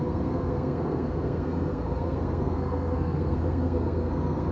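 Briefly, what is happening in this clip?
Steady in-flight cabin noise of an Airbus A321 airliner: a constant drone of engines and rushing airflow.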